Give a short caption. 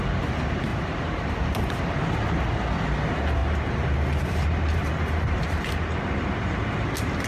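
Hands working on a golf cart seat: a few sharp clicks and two stretches of rustling hiss from tape and the mesh seat cover being handled, over a steady low outdoor rumble.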